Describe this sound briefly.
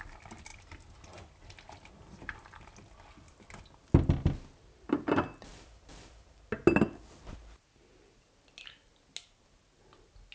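Silicone spatula stirring a chunky goulash in a stainless steel pot.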